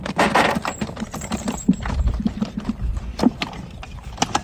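A tethered guard dog's chain rattling in scattered clinks and knocks, with one short low thump about two seconds in.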